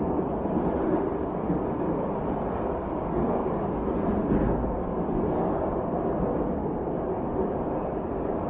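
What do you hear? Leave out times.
Metro train running between stations, heard from inside the passenger car: a steady rumble of wheels and running gear on the track.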